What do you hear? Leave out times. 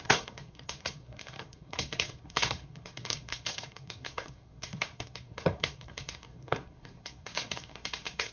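Firewood burning in an agungi, a traditional Korean wood-fired furnace: dense, irregular crackling and sharp pops, a few of them louder, over a steady low hum.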